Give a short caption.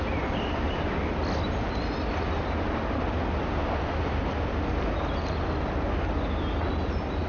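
Steady outdoor harbour ambience: a deep low rumble under an even wash of noise, with scattered short high chirps throughout.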